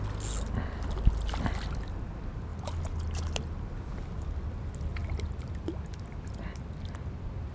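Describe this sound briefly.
A small hooked trout splashing and thrashing in shallow stream water, in short irregular splashes over the running water.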